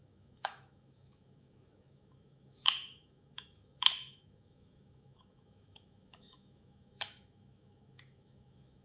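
Sharp clicks and taps from handling the smartwatch and its packaging: five distinct clicks, the loudest about two and a half and three and a half seconds in, with a few fainter ticks between.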